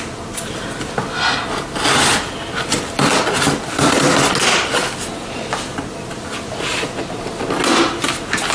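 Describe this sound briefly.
Cardboard shipping box being handled and opened by hand.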